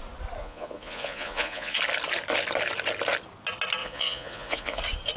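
Utensil clinking and scraping against a stainless steel pot while tagliatelle in a creamy carbonara sauce is stirred, with a string of sharp clicks from about one and a half to three and a half seconds in.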